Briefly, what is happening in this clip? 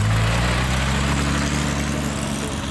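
Porsche 911 rally car's flat-six engine starting up and being blipped in short revs.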